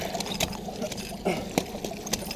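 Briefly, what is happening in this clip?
Muffled rubbing and knocking of a wrist-worn action camera pressed against clothing, over a steady low hum, with a few short strained vocal sounds.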